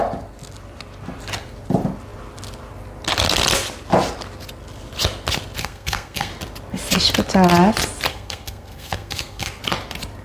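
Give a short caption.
A deck of tarot cards being shuffled by hand.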